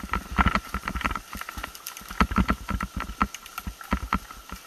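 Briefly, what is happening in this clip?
Mountain bike rattling and clattering down a rough dirt forest trail, with frequent irregular knocks as the wheels hit roots and bumps, picked up close by a mounted action camera.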